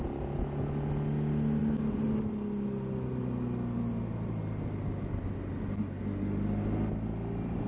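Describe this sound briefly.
Honda VFR800X Crossrunner's V4 engine running on the move, heard from the rider's position, with steady wind and road noise. Its note falls and rises a few times as the throttle is eased and opened.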